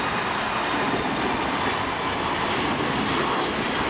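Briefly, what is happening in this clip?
Steady jet-engine noise from an airliner taxiing at low power.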